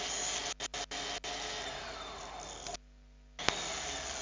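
Dental straight handpiece running with its rotary tool grinding a cast copper-alloy piece: a steady whirring, grinding hiss. The sound cuts out briefly several times in the first second and a half, and for about half a second near the end.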